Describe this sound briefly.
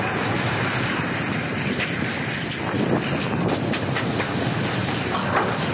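Steady wind noise buffeting the microphone, with a few faint clicks.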